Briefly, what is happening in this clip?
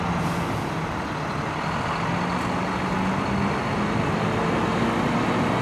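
Heavy lorry's diesel engine running as the lorry pulls away slowly.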